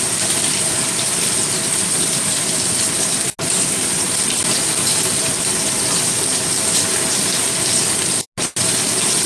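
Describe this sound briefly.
Chicken pieces browning in hot oil in a stainless steel wok with garlic and spring onion: a steady, even sizzle.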